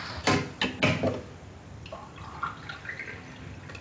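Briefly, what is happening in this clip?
Plastic-gloved hand kneading and rubbing moist semolina dough in a clay bowl: a run of gritty, rhythmic swishes.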